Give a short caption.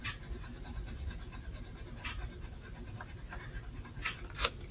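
Pencil sketching on paper: soft scratching strokes.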